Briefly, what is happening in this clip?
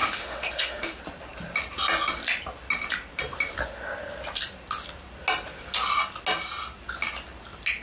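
Metal forks and spoons clinking and scraping against a table top as two people scoop and twirl noodles, in irregular sharp clicks throughout.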